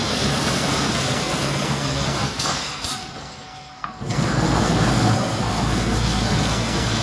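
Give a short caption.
Pneumatic automatic welded wire mesh welding machine running.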